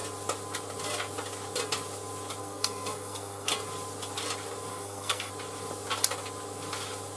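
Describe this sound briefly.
White Knight C38AW compact reversing tumble dryer running: a steady low motor and drum hum, with light clicks and taps at irregular moments as the laundry tumbles in the drum.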